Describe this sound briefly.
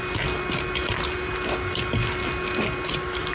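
Risen bread dough being kneaded by hand in a mixing bowl after being punched down: soft squishing and irregular light knocks and clicks as the fist presses into the dough and the bowl shifts, over a faint steady hum.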